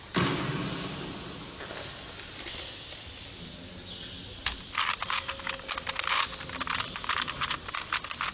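A thump about half a second in. From about four and a half seconds in, a Rubik's Clock is being solved at speed: rapid, irregular clicking and rattling as its dials are spun and its pins pushed.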